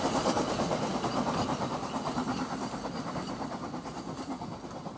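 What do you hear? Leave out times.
Narrow-gauge steam locomotive working past with a train of hopper wagons: rapid exhaust beats and wagons clattering over the rail joints.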